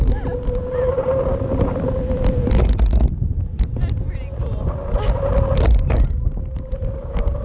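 Wind buffeting the microphone of a camera mounted on a parasail tow bar in flight: a low rumble with sharper gusts about two and a half and five and a half seconds in, over a steady hum.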